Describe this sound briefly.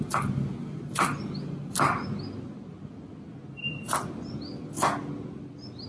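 Knife chopping bird's eye chilies on a bamboo cutting board: a series of sharp knocks of the blade against the board.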